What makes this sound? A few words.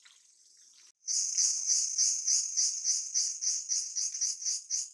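insects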